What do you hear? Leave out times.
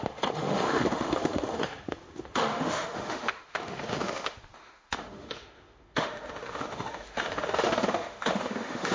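Skateboard on concrete and steel: urethane wheels rolling on pavement, trucks grinding down metal handrails, and sharp clacks of the board popping and landing. The sound comes in several cut-together stretches.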